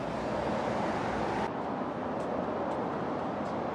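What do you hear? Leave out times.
Steady road traffic noise, with a few faint clicks.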